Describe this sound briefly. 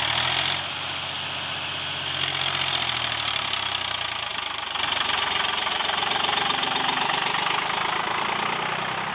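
Diesel farm tractor engine under load, pulling a trailer up a muddy slope.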